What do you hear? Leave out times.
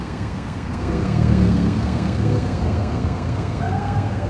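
City street ambience: steady road traffic noise from passing cars.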